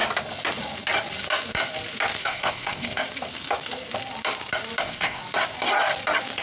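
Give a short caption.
Sliced garlic and onion sautéing in oil in a steel wok.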